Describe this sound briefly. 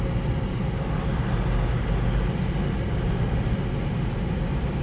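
Steady low drone of a large ship's diesel machinery, a layered hum of several even tones that holds the same pitch and level throughout.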